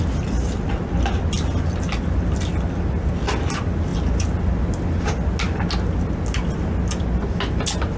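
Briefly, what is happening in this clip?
Eating sounds close to the microphone: scattered soft clicks and smacks of chewing and of chopsticks on a plastic takeout tray, over a low steady hum.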